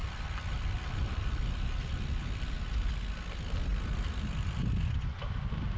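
Wind buffeting the microphone of a moving bicycle's handlebar camera: a steady low rumble, with a stronger gust about four and a half seconds in.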